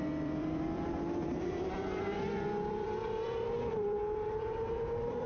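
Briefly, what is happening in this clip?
Racing motorcycle engine held at high revs on track, its pitch climbing and falling with throttle and gear changes.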